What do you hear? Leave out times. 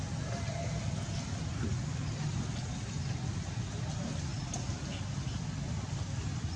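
Steady low outdoor background rumble, even in level throughout.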